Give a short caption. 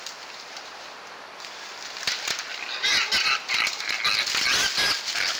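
Feral hogs squealing, mixed with crackling of dry leaves and brush as they move.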